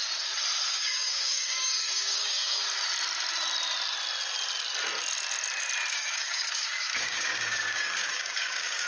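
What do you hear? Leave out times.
Hand-held angle grinder grinding the corners of a steel tractor drawbar part. Its high whine dips as the disc bites and recovers.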